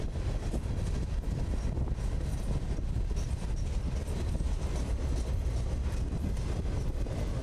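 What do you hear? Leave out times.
Freight cars rolling past: a steady, loud rumble of steel wheels on rail, with frequent clicks over the rail joints.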